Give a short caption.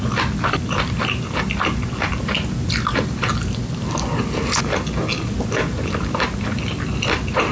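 Close-up chewing of inari (seasoned rice in a fried tofu pouch) topped with seaweed salad.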